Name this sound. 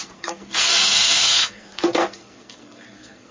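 cordless drill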